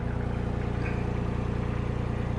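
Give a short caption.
Mini excavator's 25 horsepower Perkins diesel engine idling steadily, with scattered sharp metal clinks from the bucket coupler and pins being worked on.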